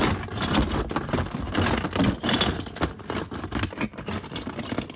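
Hands rummaging through a storage bin full of small plastic toy accessories, the pieces clattering and knocking together in a rapid, irregular jumble.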